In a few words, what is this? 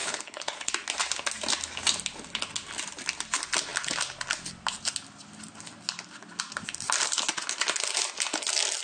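cellophane wrap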